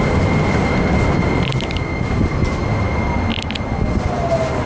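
Keikyu New 1000 series train running, heard from inside the car: a steady low rail and wheel rumble with a couple of brief clicks. About three seconds in, a whine from the Toyo hybrid SiC VVVF inverter falls in pitch, as the train slows toward the next station.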